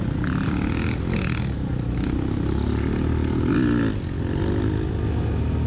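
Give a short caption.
Motorcycle engine running steadily under way.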